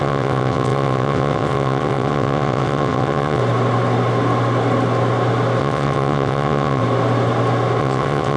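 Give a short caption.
Steady low hum of a running electric motor or fan.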